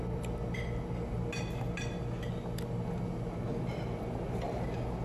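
Cutlery and dishes clinking during a meal: a handful of light, ringing clinks at irregular intervals, over a steady background hum.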